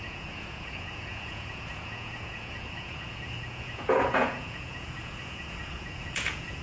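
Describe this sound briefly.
Crickets chirring steadily and faintly, with a few short scuffs and knocks.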